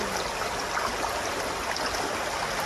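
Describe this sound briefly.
Shallow rocky stream running steadily, a continuous rush of water over stones.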